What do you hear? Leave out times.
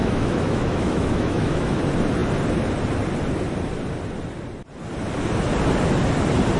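Ocean surf washing onto the shore as a steady, even rush of noise.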